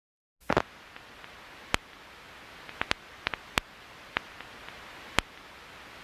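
After about a second of dead silence, a faint steady hiss with irregular sharp clicks and pops, like the crackle of an old film or record.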